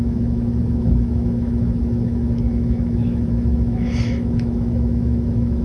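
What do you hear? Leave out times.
Steady low hum with one constant tone over a low rumble.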